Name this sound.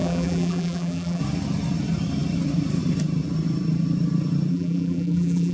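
engine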